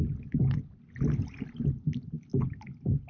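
Rowing an inflatable boat: water sloshing and gurgling against the inflatable hull and around the oar blades in uneven surges, with small knocks and clicks.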